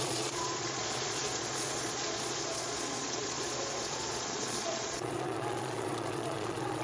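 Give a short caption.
Pork liver and onions in a watery tomato sauce sizzling and bubbling in a frying pan.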